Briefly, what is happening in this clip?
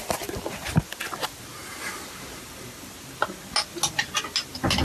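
Scattered small clicks and knocks from handling a glass jar and twisting its lid.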